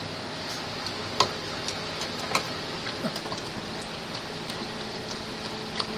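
A puppy scrabbling about on a tiled floor: scattered light clicks and taps over a steady hiss, a few sharper ones standing out.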